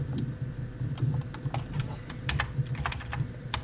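Computer keyboard being tapped in short, irregular keystrokes, about two to three a second, over a low steady hum.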